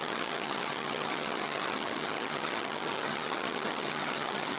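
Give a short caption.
A steady rushing hiss of running water or rain.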